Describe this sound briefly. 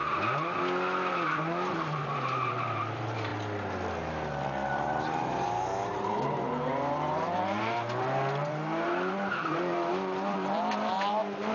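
Toyota Corolla AE86 drifting, heard from inside the cabin: the four-cylinder engine's revs rise and fall over and over as the throttle is worked through the slides, with the tyres squealing in bursts.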